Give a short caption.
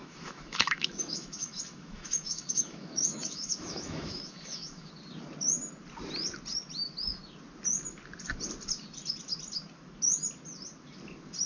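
Small birds chirping.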